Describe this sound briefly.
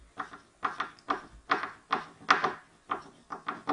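A knife blade scraping and prying at the rim of a black plastic septic tank lid, working it loose.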